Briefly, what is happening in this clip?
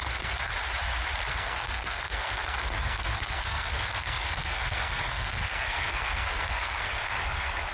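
Steady rain falling on leaves and soil, an even hiss with a few faint drop ticks, over a low rumble on the microphone.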